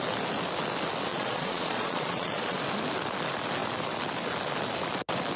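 Heavy rain and floodwater rushing down a flooded street: a steady, dense hiss that drops out for an instant about five seconds in.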